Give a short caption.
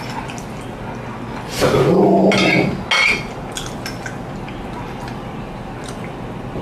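Eating spaghetti: a fork twirls pasta and taps lightly on a ceramic plate, with soft chewing.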